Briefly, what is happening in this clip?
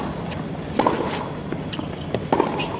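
A tennis ball struck back and forth with rackets in a baseline rally.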